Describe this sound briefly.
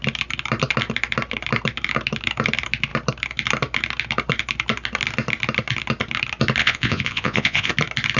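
Typing on an Isabell 60 custom mechanical keyboard with a gasket-mounted aluminum plate, Peach Bloom linear switches and Cherry Taro keycaps.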